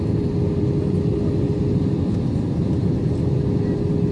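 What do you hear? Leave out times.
Airliner cabin noise at a window seat during descent: the steady deep rush of the jet engines and airflow.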